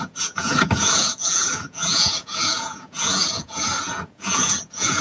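A 220-grit aluminum oxide stone on a guided-rod knife sharpener being stroked back and forth across the steel edge of a Spyderco Paramilitary 2 blade. It makes a light scraping, about two strokes a second.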